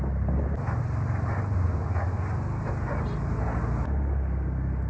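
Steady hum of a motorbike engine and traffic while riding. For about three seconds in the middle there is added hissing spray of water from a road-watering truck's sprinkler bar, starting and stopping abruptly.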